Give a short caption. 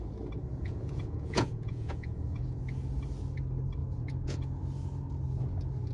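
Car on the move, heard from inside the cabin: steady engine and road rumble.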